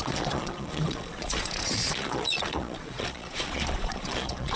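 Water slapping against the hull of an anchored boat, with wind buffeting the microphone and scattered small knocks.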